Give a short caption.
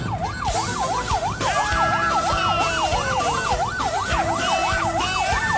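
Ambulance siren yelping.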